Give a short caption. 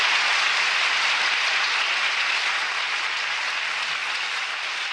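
Audience applause, a dense even clapping that starts suddenly.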